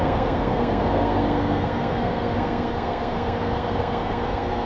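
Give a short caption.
Steady mechanical hum with several fixed tones over a hiss, from an idling vehicle with its air-conditioning fan running.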